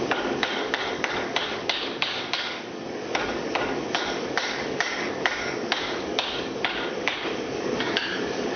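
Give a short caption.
Blacksmith's hand hammer striking red-hot steel on an anvil while forging an axe head.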